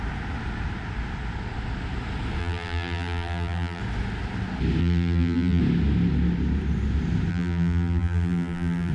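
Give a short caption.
Steady road traffic on a wide city avenue, a continuous rumble of passing cars and trucks.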